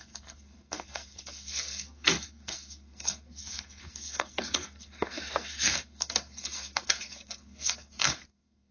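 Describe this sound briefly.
Paper envelopes and cash being handled and rustled, with many short, crisp rustles and scrapes.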